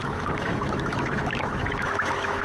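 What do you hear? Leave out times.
Water splashing and churning around a radio-controlled model boat as it runs through choppy water, picked up close by its onboard camera, with a faint steady motor hum underneath.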